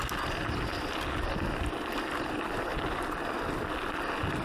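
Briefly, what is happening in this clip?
Mountain bike rolling over gravel and a dirt track: a steady rush of tyre and riding noise with rattle, broken by scattered low thumps from bumps.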